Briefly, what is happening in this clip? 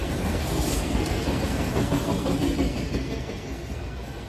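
Freight train of loaded autorack cars passing close by, its wheels running steadily on the rails with a continuous rumble.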